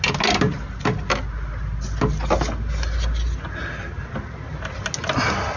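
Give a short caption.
Scattered clicks, taps and knocks of gloved hands working metal and plastic fittings on a clutch master cylinder and its line in a car's engine bay.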